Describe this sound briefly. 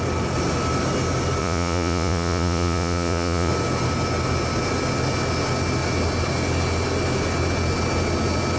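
LG system air conditioner outdoor unit (LRP-N2908M2) running with its compressors and fan on: a loud, steady mechanical hum and whir.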